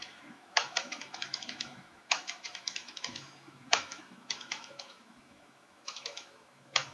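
Keys being tapped faintly in several short, quick runs with pauses between, as figures are keyed in to add up a column of amounts.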